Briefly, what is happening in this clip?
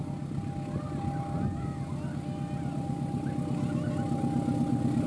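Diesel locomotive's engine rumbling as it approaches at the head of a freight train, growing steadily louder. A thin steady high tone runs over the rumble.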